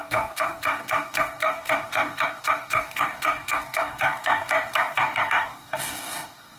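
Kitchen knife chopping green peppers on a thick end-grain wooden cutting board: a fast, steady rhythm of about four strokes a second that stops about five seconds in, followed by a couple of softer knocks.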